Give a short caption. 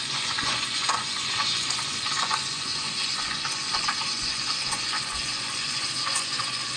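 ECM espresso machine's steam wand, its two-hole tip freshly cleaned, hissing steadily into a pitcher of milk as it steams and heats it, with scattered small pops and crackles.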